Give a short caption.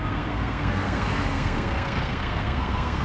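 Road traffic passing close by: engines of trucks and three-wheeled auto-rickshaws running, with tyre noise, growing steadily louder as vehicles come past.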